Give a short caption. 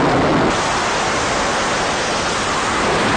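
F/A-18 Super Hornet jet engines running at high power for catapult launches, a loud steady roar.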